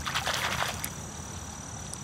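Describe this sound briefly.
Two short splashes at the water's edge as a hooked pike is landed by hand.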